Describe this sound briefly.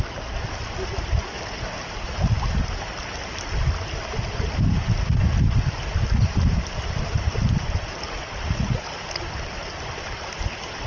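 Muddy floodwater rushing and churning along a flooded wadi in a steady wash, broken by irregular low rumbling gusts on the microphone.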